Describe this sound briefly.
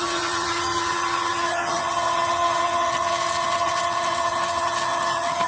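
CNC milling machine cutting an aluminium housing under flood coolant: a steady spindle and cutter whine made of several held tones, over a hiss.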